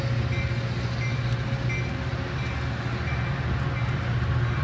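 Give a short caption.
Sounder commuter train with its EMD F59PHI diesel locomotive running.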